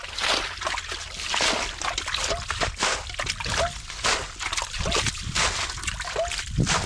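Shallow water splashing and sloshing in irregular strokes, as in hand fishing in a drained wetland.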